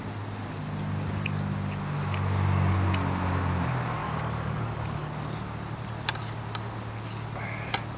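A motor vehicle passing on the adjacent road, its engine swelling to a peak about three seconds in, then dropping in pitch and fading away. A few sharp clicks come near the end.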